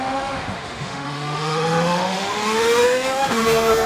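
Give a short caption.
Formula 1 cars running past on the circuit, their engine notes climbing in pitch through repeated gear changes.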